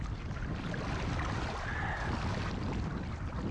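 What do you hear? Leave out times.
Wind buffeting the microphone: a loud, steady rumble and rush.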